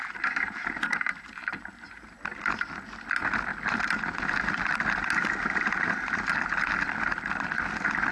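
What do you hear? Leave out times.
Mountain bike riding fast over a dirt and gravel trail, recorded from the handlebar: a steady rushing noise from the tyres and the ride, broken by frequent sharp rattles and knocks as the bike jolts over the ground.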